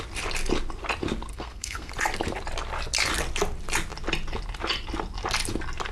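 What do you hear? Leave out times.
Close-miked biting and chewing of crispy battered sweet-and-sour pork (tangsuyuk), with many crisp crunches and crackles of the fried coating, in irregular runs throughout.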